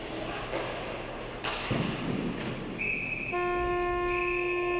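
Ice rink with sharp stick-and-puck knocks at the net about two seconds in, then a referee's whistle about three seconds in and the arena horn sounding steadily from about three and a half seconds, as play stops after the goalmouth scramble.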